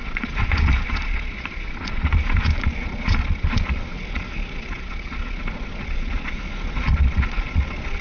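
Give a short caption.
Mountain bike riding down a dirt and gravel forest trail: tyres rolling over the ground with frequent rattles and knocks from the bike over bumps, and wind rumbling on the microphone.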